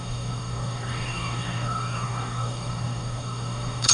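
One faint meow-like call about a second in, lasting under two seconds, its pitch rising and then falling. It sits over a steady low electrical hum, with the room otherwise near silent.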